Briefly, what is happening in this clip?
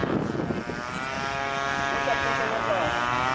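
Engine of a model tow plane, rising in pitch several times as it is revved.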